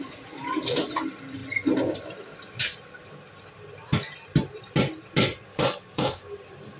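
Water splashing as a stainless steel bowl is rinsed in a metal sink, then a quick run of about seven sharp knocks a little over halfway through as the bowl is handled and knocked at the sink.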